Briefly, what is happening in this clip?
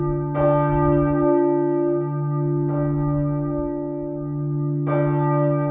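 A church bell tolling before a service.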